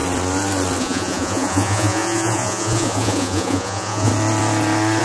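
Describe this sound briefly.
Small TU26 two-stroke engine on a homemade remote-controlled lawn mower running, its speed rising and falling.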